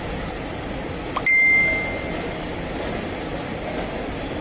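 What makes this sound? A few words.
metal clink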